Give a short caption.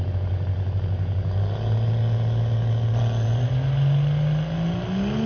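Dodge Cummins turbo-diesel straight-six in a pulling pickup. It is held low while building boost.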